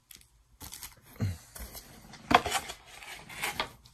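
Cardboard card packs in plastic wrap being handled and set down: a few short rustles and scrapes, with a soft thump about one and a half seconds in.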